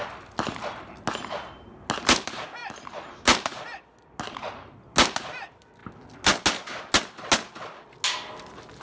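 A string of about a dozen gunshots, unevenly spaced, from a competitor firing a multigun match stage.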